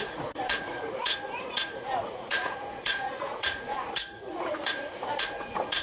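Blacksmith's hammer striking iron held in tongs on an anvil, a steady run of about eleven blows at roughly two a second, each with a bright metallic ring.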